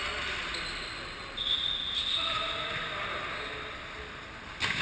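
Futsal play echoing in a gym hall: sneakers squeak briefly on the court floor about a second in, and the ball is struck with a sharp thud near the end.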